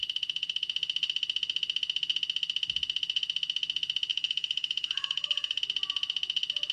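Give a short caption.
The Sfiora Double dosimeter's piezo buzzer beeping as calibration values are keyed into it: a high-pitched beep repeating very rapidly, as when a button is held down to scroll a number.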